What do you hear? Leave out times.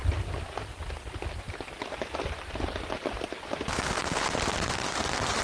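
Heavy rain falling, with many separate drop hits.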